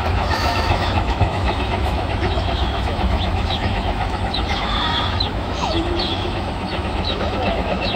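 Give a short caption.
A train running away into the distance, its rhythmic rumble slowly fading.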